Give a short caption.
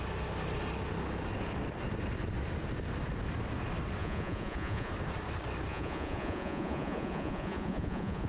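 Rental go-kart engine running hard around the track, heard from a camera mounted on the kart, mixed with heavy wind noise on the microphone at a steady loud level.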